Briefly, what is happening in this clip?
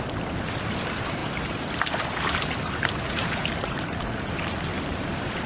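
Steady wind buffeting the microphone over river water lapping at the shore, with a few brief splashes from a hooked smallmouth bass thrashing at the surface as it is drawn in.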